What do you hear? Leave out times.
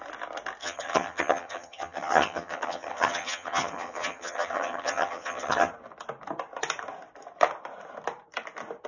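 Clear plastic blister tray crackling and clicking as an action figure is pried out of it, in spells with a few short pauses.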